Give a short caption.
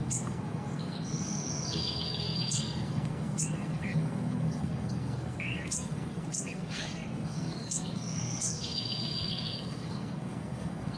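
Birds chirping in short, sharp downward calls.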